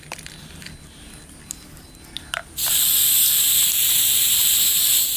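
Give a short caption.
Aerosol spray-paint can spraying in long, steady hisses, with short breaks. A few sharp knocks and clatters come before the spraying starts and in the breaks.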